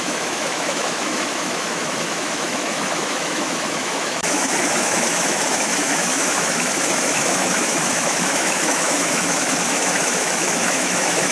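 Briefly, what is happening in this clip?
A rocky stream rushing and splashing over stones, a steady flow of water.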